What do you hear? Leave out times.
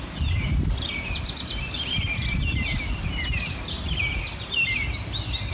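Songbirds chirping and trilling on and off throughout, quiet, over a low steady outdoor rumble.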